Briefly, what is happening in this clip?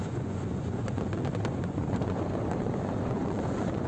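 Steady road and wind noise of a car travelling at highway speed, heard from inside the car.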